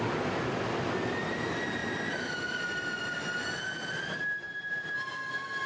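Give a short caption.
Cassiopeia sleeper express, an EF510 electric locomotive with E26 series double-deck coaches, pulling out of a station.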